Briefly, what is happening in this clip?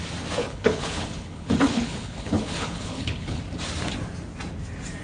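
Cardboard reel boxes being handled and set down on a counter.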